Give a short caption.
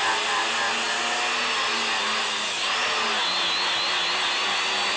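Angle grinder fitted with a stripping disc running against a steel bar, stripping mill scale off the rolled steel; its pitch dips as the disc is loaded.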